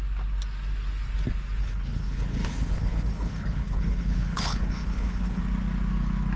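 Engine running with a steady low rumble, a rhythmic low pulsing building up about one and a half seconds in. A sharp click comes early, and there is a brief hiss a little past the middle.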